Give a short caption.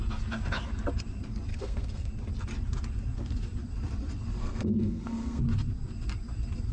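Newborn puppies suckling and shuffling at their mother dog, with small soft clicks over a steady low rumble.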